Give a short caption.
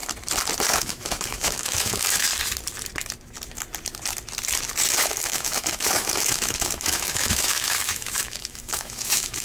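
Foil wrappers of Panini Prizm trading-card packs being torn open and crinkled by hand, in repeated bursts of crackling.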